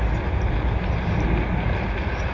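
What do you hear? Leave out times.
Wind buffeting the microphone: a steady, uneven low rumble with no distinct events.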